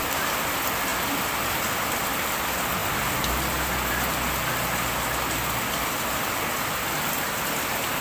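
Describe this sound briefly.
Steady rain falling, an even unbroken hiss.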